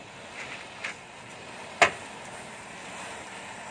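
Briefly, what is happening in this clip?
Massed matchsticks burning: a steady rush of flame with a few sharp crackles and pops as match heads flare.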